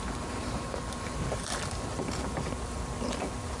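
A few faint clicks and taps of the plastic speaker basket and gasket being pressed and lined up against the door's speaker mount, over a steady low hum of room tone.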